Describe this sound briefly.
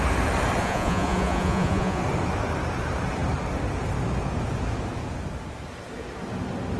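Road traffic: a steady low rumble of vehicles running.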